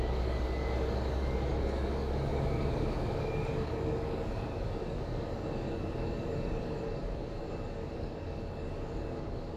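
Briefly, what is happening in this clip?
Cessna 208B Caravan's Pratt & Whitney PT6 turboprop engine and propeller running steadily while the aircraft taxis, heard from inside the cockpit.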